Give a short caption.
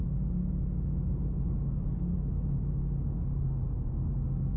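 Ford Mustang GT's 5.0-litre V8 engine pulling under acceleration while driving.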